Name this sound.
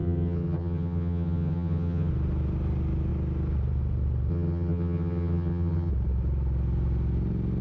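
motorcycle engine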